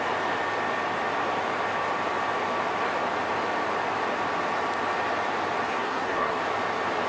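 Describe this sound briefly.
Steady hiss and hum of a stationary electric train's onboard equipment at a station platform, with two faint high steady tones running through it.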